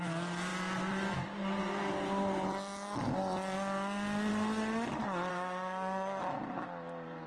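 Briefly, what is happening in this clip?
Rally car engine revving hard, its pitch repeatedly climbing and dropping back through gear changes and lifts, with short bursts of tyre and skid noise.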